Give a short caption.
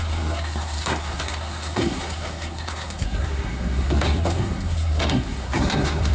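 Peterbilt 520 CNG garbage truck with a McNeilus rear-loader body running steadily. Sharp metal clanks and bangs come at irregular moments as steel dumpsters are handled and emptied at the hopper.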